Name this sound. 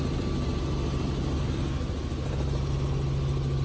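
helicopter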